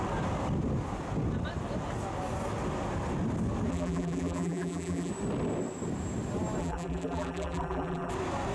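Wind rumbling on the microphone over outdoor background noise, with voices of people nearby.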